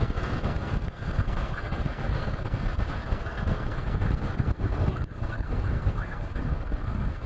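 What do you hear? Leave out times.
Ambulance siren sounding, first a fast warble.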